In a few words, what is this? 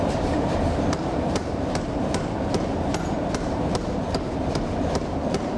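power hammer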